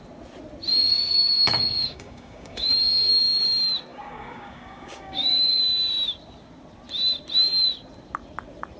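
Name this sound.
whistle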